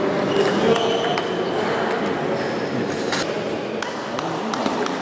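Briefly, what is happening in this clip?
Table tennis ball being hit back and forth in rallies: repeated sharp clicks of the ball on the rackets and the table, with voices chattering throughout.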